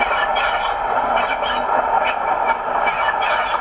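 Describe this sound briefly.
OO gauge model Class 50 diesel locomotive running slowly along the track: a steady whirr of running noise with frequent irregular clicks of the wheels over rail joints.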